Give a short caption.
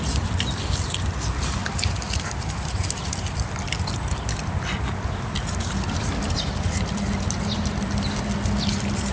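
Shiba Inu nibbling and chewing roadside weeds: small, crisp, irregular clicks over a steady low rumble.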